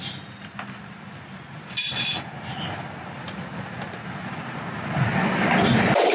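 Handling noise of plastic parts: a sharp clack about one and a half seconds in, then rubbing and knocking that grows louder near the end as the transducer's cable is worked into the PVC pipe body.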